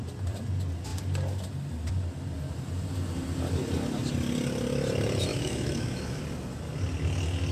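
A low, continuous engine-like rumble, like a motor vehicle running, swelling louder around the middle, with a few faint clicks.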